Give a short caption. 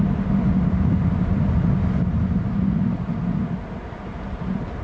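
Wind buffeting the nest-cam microphone.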